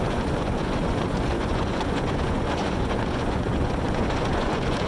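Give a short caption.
Steady wind buffeting the microphone over the road noise of a moving car.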